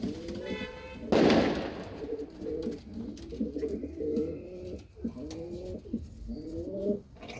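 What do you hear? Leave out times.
Racing pigeons cooing.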